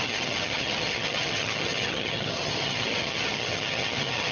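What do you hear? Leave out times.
Delta table saw ripping a long board.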